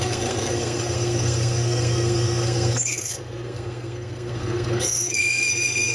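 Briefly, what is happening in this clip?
Benchtop drill press running with a twist bit cutting through a steel strap backing plate.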